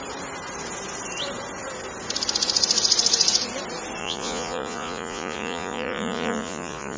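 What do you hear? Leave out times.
Summer meadow insects: flies and bees buzzing.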